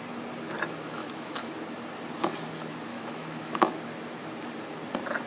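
Small plastic Littlest Pet Shop figurines clicking and tapping as they are set down one by one on a wooden surface, about eight light taps with the sharpest a little under four seconds in, over a steady fan hum.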